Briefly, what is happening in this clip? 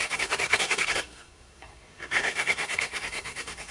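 Soft 8B graphite watercolour pencil hatching on textured cotton watercolour paper: two runs of quick back-and-forth strokes with a faint scratchy rub.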